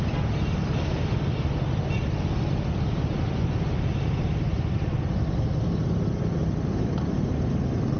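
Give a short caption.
Kawasaki ZX-6R inline-four engine running at low speed in traffic.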